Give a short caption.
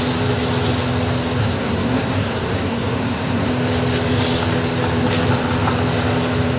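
Keema-stuffed paratha frying in ghee on a large tawa, with a steady sizzle.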